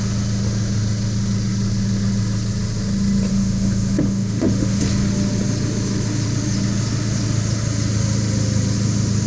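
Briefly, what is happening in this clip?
A car engine idling steadily.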